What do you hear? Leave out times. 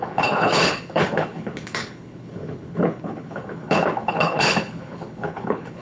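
Wooden guitar body blanks and metal tools being handled on a wooden workbench: an irregular string of knocks and clatters, some with a short metallic ring.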